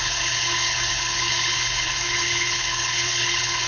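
Electric RC helicopter hovering: a steady high motor-and-rotor whine that holds one pitch.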